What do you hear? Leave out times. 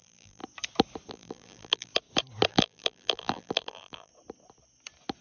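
A white-tailed buck, just hit by an arrow, running off through the leaf litter and brush.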